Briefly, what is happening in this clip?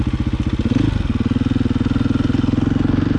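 A 450cc dirt bike's engine running while the bike is ridden. Its pitch dips and climbs again several times as the rider works the throttle and gears.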